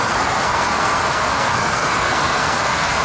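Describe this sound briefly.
Dam overflow water rushing and churning down stone steps, a steady, unbroken rush of white water close to the microphone.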